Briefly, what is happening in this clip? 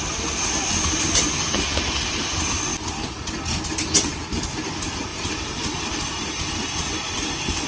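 300 hp Corliss stationary steam engine running, a steady rhythmic mechanical chugging with a constant hiss of steam.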